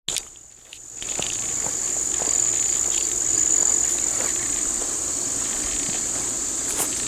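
Insects singing, a steady high-pitched trill, with soft footsteps on grass. It opens with a sharp click after a brief silence.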